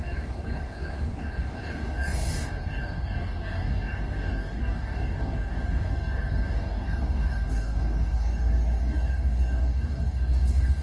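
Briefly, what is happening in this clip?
CN diesel-electric freight locomotives moving over a road crossing: a steady engine drone with a few high whining tones.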